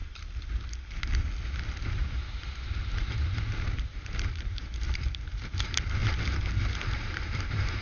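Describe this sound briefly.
Storm wind buffeting the camera's microphone in a blizzard: a heavy, steady low rumble with scattered clicks and knocks.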